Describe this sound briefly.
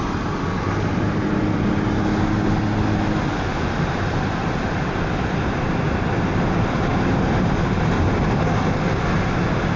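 Steady road and engine noise heard from inside a moving car's cabin.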